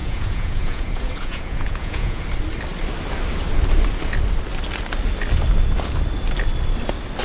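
Forest insects trilling steadily at a high pitch, with scattered snaps and rustles in the undergrowth and a low rumble underneath.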